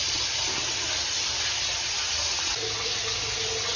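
Water from hoses running steadily into aquariums as they are topped off, an even, faint rushing hiss.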